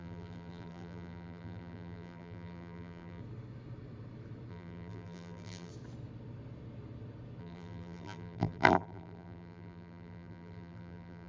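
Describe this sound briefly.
Hands handling a Nokia C10 phone and its accessories: a few light clicks and knocks.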